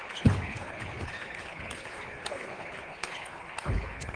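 Table tennis rally: the celluloid ball knocks sharply off a paddle about half a second in and again near the end, with lighter ticks of the ball between, over faint crowd noise.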